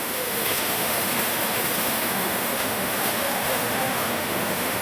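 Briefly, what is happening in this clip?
Steady hiss of MIG welding arcs running in several booths of a busy welding shop.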